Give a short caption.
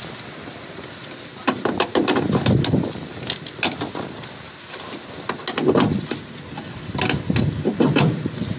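Semi-truck air hoses, gladhand couplings and the electrical cord being handled and connected at the trailer's nose: a string of irregular knocks and clicks.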